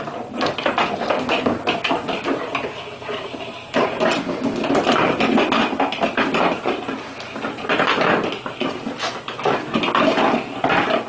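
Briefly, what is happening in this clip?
English Setter puppy playing with a toy on a hardwood floor: irregular clatter of claws and the toy knocking across the boards, in clusters with short pauses between.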